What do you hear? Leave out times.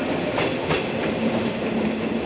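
JR West 115 series electric train of two coupled sets running past, its wheels clicking over the rail joints in a steady run of clacks over a continuous rumble and a faint steady hum.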